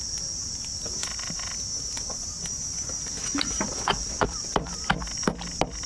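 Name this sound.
knife chopping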